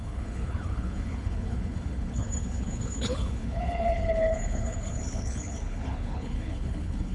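Busy city street at night: a steady low rumble of road traffic with passers-by talking. There is a sharp click about halfway through and a brief steady tone just after it.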